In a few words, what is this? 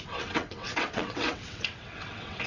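chewing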